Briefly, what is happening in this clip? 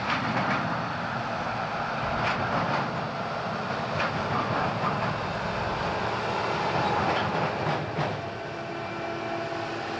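A slow rail work train carrying rails and yellow gantry cranes rolls past, its wagon wheels rumbling and clicking over the rail joints.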